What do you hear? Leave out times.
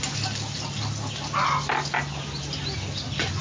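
Chopped garlic sizzling in hot oil in a metal wok, with a metal spatula scraping and tapping against the pan as it is stirred.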